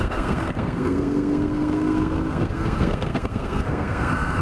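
Sport motorcycle riding at a steady cruise: the engine holds an even note, with wind rushing over the microphone.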